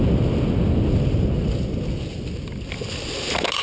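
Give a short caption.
Wind rushing over the helmet-camera microphone during an engine-out paramotor glide, with no motor running.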